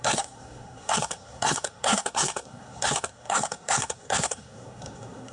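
Airsoft guns firing single shots: about ten sharp pops, irregularly spaced roughly half a second apart, over about four seconds.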